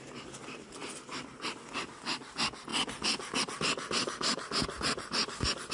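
Bee smoker's bellows pumped in quick hissing puffs, about three a second, getting stronger, smoking a hive before it is opened. A sharp knock near the end.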